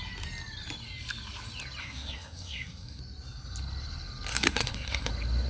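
A bite into a crisp raw yellow snack pepper about four and a half seconds in, a quick cluster of crunches followed by chewing. Faint bird chirps come in the first three seconds.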